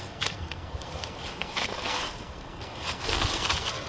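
Irregular rustling and crunching with scattered sharp clicks: handling noise as damp paper and cardboard in a compost bin are moved about.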